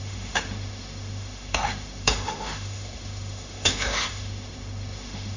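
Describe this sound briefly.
Metal spatula scraping and turning spiced vegetables in a metal kadai, with a steady low sizzle underneath.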